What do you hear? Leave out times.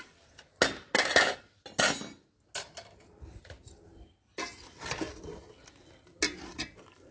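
Metal ladle clinking and scraping against the sides of an aluminium cooking pot as a curry is stirred. After a quiet start.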